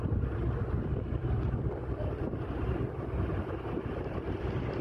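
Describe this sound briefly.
Moving bus: a steady rush of road and wind noise with a low rumble.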